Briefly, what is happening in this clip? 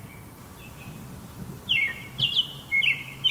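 A songbird singing a long run of quick, short downslurred chirps.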